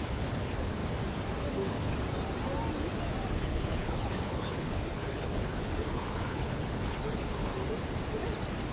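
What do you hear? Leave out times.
Rainforest ambience dominated by close insect stridulation.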